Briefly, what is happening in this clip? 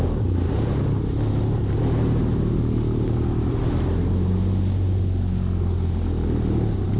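Honda Recon ATV's single-cylinder four-stroke engine running steadily while riding a trail, its pitch rising and falling with the throttle.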